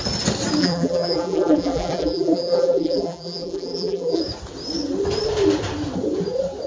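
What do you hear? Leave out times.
A flock of Alföldi-Körösi tumbler pigeons cooing, many rolling coos overlapping without pause. A faint series of short high chirps repeats over them, with an occasional brief clatter.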